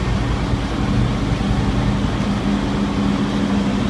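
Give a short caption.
Engine of a Liebherr MK88 mobile construction crane running steadily, a low even hum.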